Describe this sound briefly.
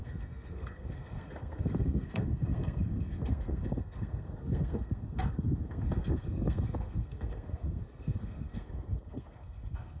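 Wind buffeting the microphone.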